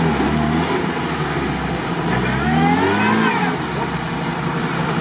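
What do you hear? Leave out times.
Off-road 4x4's engine revving hard in repeated surges, pitch rising and falling.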